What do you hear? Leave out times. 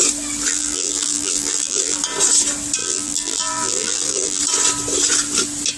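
A slotted metal spatula scrapes and clanks against a steel pot while stirring browned onions and spices frying in ghee. Many of the strikes leave a short metallic ring, and a light sizzle and a steady low hum run underneath.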